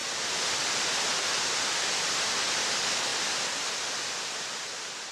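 Water pouring over a concrete spillway apron of a river waterfall, a steady rushing that fades out near the end.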